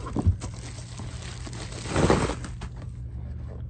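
Plastic bubble wrap crinkling and rustling as a boxed toy set is slid out of it by hand, loudest about two seconds in.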